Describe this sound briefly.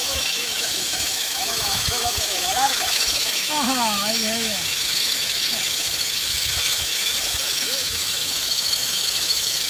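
Pellenc battery-powered olive harvesters, their vibrating combs on long poles beating through the olive branches: a steady, high, hissing rattle of combs and leaves.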